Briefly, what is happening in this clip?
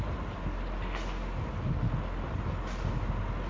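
Steady low rumbling background noise.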